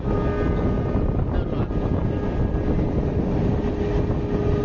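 Passenger train coaches running at speed, heard at an open window: the steady rumble of wheels on the track mixed with wind on the microphone. A steady high whine runs through most of it. The sound cuts out for an instant near the start and again just before the end.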